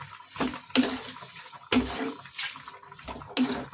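Wooden spatula stirring a saucy vegetable masala in a nonstick kadai: a run of irregular knocks and scrapes against the pan, roughly one every half second to a second, with a wet, liquid sound from the sauce.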